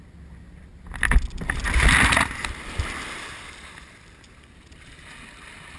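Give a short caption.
Kayak dropping into a lake in a seal launch.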